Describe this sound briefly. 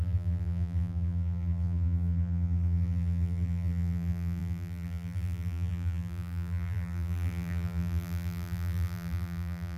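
A loud, steady, deep rumble with a faint hiss above it.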